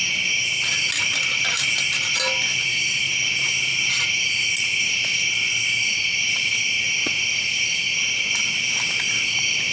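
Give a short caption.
Steady, unbroken high-pitched chorus of night insects.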